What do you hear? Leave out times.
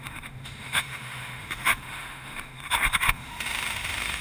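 Scuffing and movement noise from an airsoft player, with scattered clicks and short bursts of airsoft gun fire.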